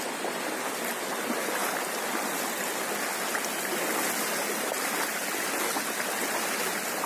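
Steady rush of floodwater from an overflowing canal flowing in a strong current.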